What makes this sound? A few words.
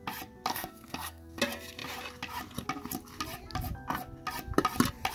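cooking pot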